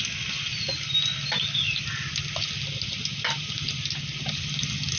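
Masala-coated boiled eggs frying in hot oil in a clay pot: a steady sizzle with scattered sharp pops and crackles, the loudest about three and a half seconds in.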